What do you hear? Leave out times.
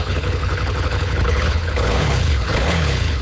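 Ducati Scrambler Icon's air-cooled 803 cc L-twin idling steadily.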